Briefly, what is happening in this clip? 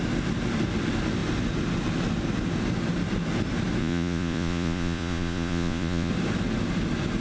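Steady rushing airflow noise inside the closed canopy of a Blanik L-23 all-metal training glider on aerotow, a low, even rush with no changes.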